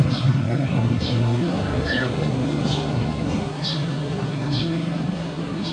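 A steady low engine hum, with a bird giving short, high chirps that fall slightly in pitch, about one a second.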